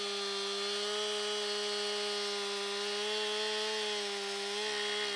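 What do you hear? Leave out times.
Two-stroke chainsaw ripping lengthwise along a log, guided by a small bar-mounted chainsaw mill.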